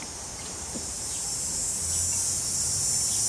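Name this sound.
cicada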